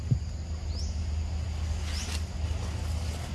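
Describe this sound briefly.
Forest-floor ambience.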